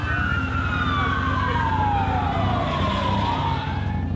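A siren wailing, its pitch sliding down over about three seconds while another sweep rises, over a steady low engine rumble.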